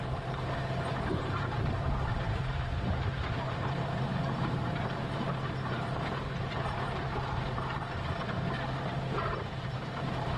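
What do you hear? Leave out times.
Tractor-drawn John Deere row-crop planter working through strip-tilled corn stalk ground. A steady tractor engine drone runs under light, irregular rattling and knocking from the row units and closing wheels.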